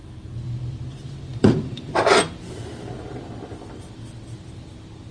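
A sharp metallic click a little over one and a half seconds in, followed by a short scraping rub, as a steel rocker shaft is handled and slid into an aluminium Ironhead Sportster rocker box.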